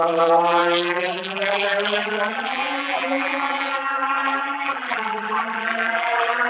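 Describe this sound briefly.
Racing car engines revving hard up the hill, their pitch climbing and dropping sharply again and again at each gear change, as one car after another passes: a single-seater formula car, a Lotus Exige and a BMW E30 touring car.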